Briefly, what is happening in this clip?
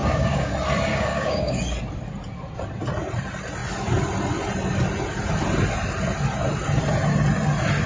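Truck engine heard from inside the cab while driving with a load of fill soil.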